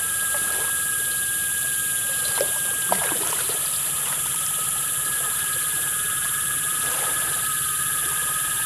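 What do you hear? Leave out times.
Evening chorus of insects and frogs.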